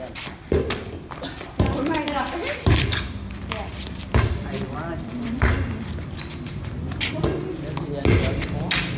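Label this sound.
volleyball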